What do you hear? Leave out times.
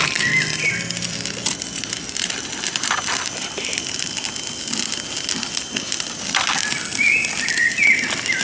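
Handling noises from food and packaging: crinkling plastic with scattered clicks and knocks.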